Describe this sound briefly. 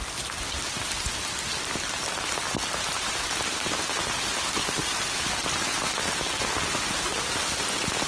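Steady rain falling through the woods, a wash of noise dotted with scattered sharp taps.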